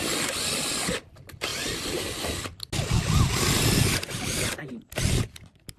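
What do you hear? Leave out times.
Power drill with a twist bit boring holes into a thick pine disc.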